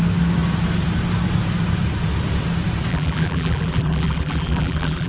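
Steady low engine hum, with a few faint clicks as wires are handled.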